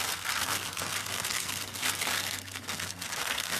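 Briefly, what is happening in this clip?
Plastic packaging of a diamond painting kit crinkling and rustling as bags of drills and the wrapped canvas are handled, in a continuous run of small crackles. A steady low hum sits underneath.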